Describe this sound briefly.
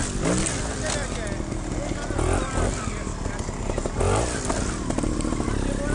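Trials motorcycle engine running as the bike picks its way over rocks, with scattered knocks. Voices talk in the background throughout.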